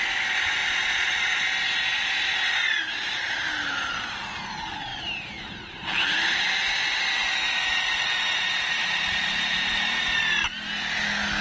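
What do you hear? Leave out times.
Corded electric hand drill boring a larger hole through a 2x2 steel angle bar, running in three long steady bursts, its whine falling away each time the motor spins down.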